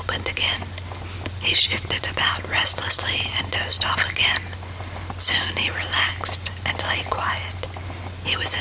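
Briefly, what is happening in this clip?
A person reading aloud in a whisper, in short phrases with brief pauses, over a steady low hum.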